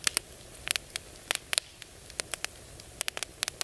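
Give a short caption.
Wood campfire crackling.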